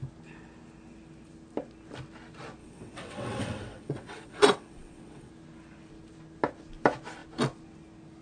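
Chef's knife slicing through a prosciutto-wrapped mozzarella roll, the blade sawing and knocking down onto a plastic cutting board several times. There is a short rasping stretch of sawing about three seconds in, and the sharpest knock comes a little under four and a half seconds in.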